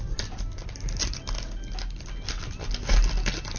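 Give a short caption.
Foil wrapper of a Pokémon TCG Battle Styles booster pack crinkling and crackling irregularly as it is handled and torn open by hand.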